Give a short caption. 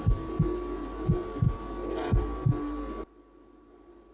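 A rolled ice cream machine's cold plate hums steadily.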